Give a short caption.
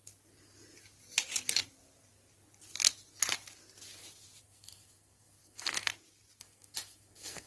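Kinetic sand crunching and crumbling as it is broken up by hand and pressed with a plastic mold.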